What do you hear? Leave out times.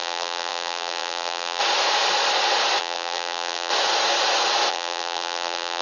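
Steady rushing, fan-like hiss with a faint hum in it, unbroken throughout, with a few faint clicks.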